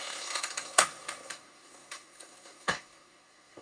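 Tarot cards being handled: a soft rustle of sliding cards, then a few sharp taps.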